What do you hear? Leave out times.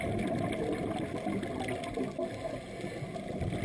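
Scuba diver breathing through a regulator underwater.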